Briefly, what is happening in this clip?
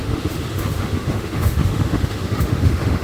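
Passenger train carriage running along the line, heard at an open window: a steady rumble of wheels on the rails mixed with rushing air.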